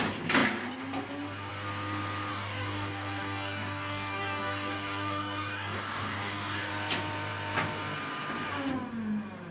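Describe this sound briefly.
Jackson Vending hot-drinks machine: a few clicks at the coin and selection panel.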